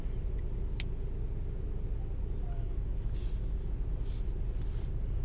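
Volkswagen GTI heard from inside the cabin: a steady low rumble of the engine while it sits in the pit-lane queue, with one sharp click about a second in.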